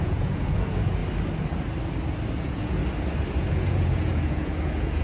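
Steady city street noise of road traffic, a continuous low rumble of passing vehicles with no single sound standing out.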